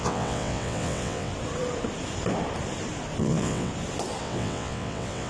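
Bare-foot kicks smacking a taekwondo kick paddle: four sharp slaps, unevenly spaced, the loudest about three and a half seconds in.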